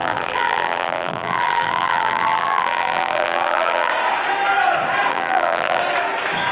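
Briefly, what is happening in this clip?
A basketball being dribbled on a gym's hardwood floor, among the voices of players and spectators, echoing in a large hall.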